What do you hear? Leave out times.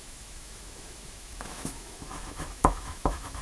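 Crayola crayon drawn over paper in short faint strokes.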